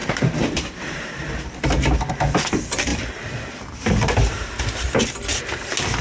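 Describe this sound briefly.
Footsteps climbing steep wooden stair treads into a shed loft.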